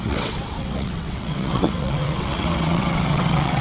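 A motor engine running with a steady low hum that grows louder in the second half, with a single sharp click about one and a half seconds in.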